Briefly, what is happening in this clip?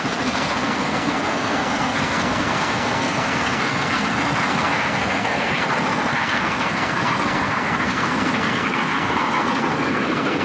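Passenger coaches of a train hauled by the steam locomotive 46115 'Scots Guardsman' rolling past and away, with steady wheel-on-rail noise.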